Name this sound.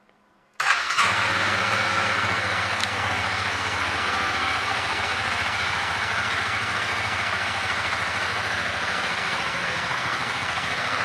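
motorcycle engine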